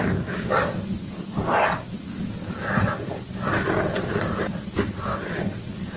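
Soft blocks of Reform gym chalk crunching and crumbling as gloved hands squeeze and break them into powder, in irregular dry crackly bursts, the loudest just under two seconds in.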